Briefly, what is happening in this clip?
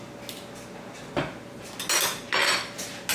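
Steel chef's knife knocking and scraping as an avocado pit stuck on its blade is worked off.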